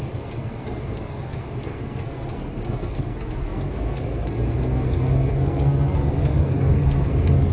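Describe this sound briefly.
Car driving, with a steady low rumble of engine and road noise.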